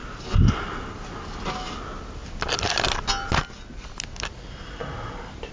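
Handling noises: rustling, small clicks and two low thumps, about half a second in and three and a half seconds in, as the LCD panel's metal frame and the camera are moved about.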